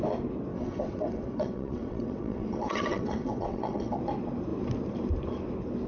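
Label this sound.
clicks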